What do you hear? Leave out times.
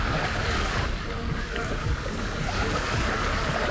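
Small Caspian Sea waves breaking and washing up on a sandy shore in a steady hiss that swells and falls, with wind rumbling on the microphone.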